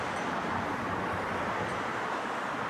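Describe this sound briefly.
Steady, even noise with no distinct events, holding the same level throughout.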